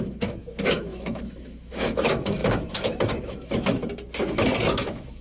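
Dump truck door lock mechanism being worked, giving irregular clicks, clacks and short rattling runs. The lock's internal plastic spacers are broken, so it does not latch steadily.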